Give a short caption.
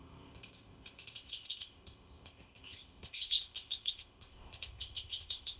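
Lovebird's ngekek: long runs of rapid, high-pitched chattering trills.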